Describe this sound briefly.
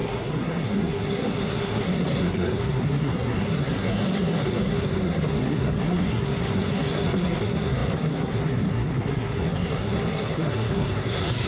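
Double-deck passenger train hauled by an electric locomotive rolling slowly past with a low rumble.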